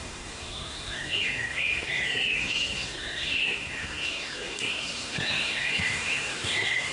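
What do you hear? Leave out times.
Woodland songbirds singing: quick warbling phrases in two bouts, with a thin repeated note between them.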